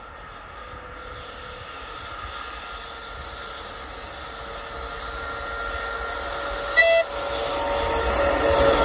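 Electric freight locomotive approaching with its train, the sound of motors and wheels growing steadily louder. About seven seconds in it gives one short horn toot.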